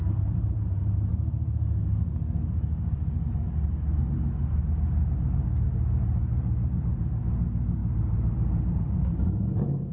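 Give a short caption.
Lowered single-cab GMC Sierra pickup's engine running at low speed as the truck creeps along, a steady deep rumble.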